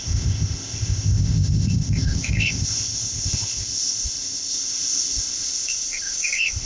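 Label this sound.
insect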